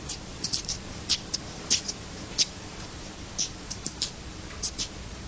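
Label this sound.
steel balls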